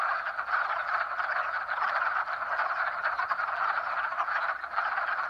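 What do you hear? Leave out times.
A dense, steady chorus of many frogs croaking at once, their calls overlapping into one continuous mass: a spring mating chorus.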